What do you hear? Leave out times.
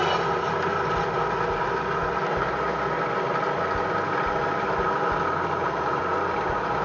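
Drill press motor running steadily while its bit drills out the rivet in a die-cast toy car's base.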